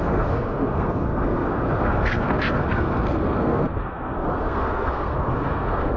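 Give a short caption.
Rushing and splashing seawater from surf whitewater against a camera at the waterline.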